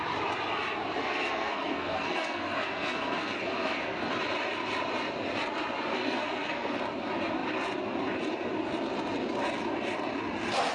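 Fighter jet engine noise, a loud steady rush that grows brighter and sharper in the upper range near the end.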